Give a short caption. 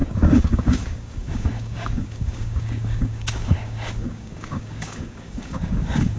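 Wind buffeting the microphone with a low rumble, over scattered footsteps on stone paving and stone steps.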